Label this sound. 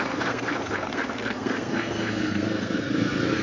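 motorcycle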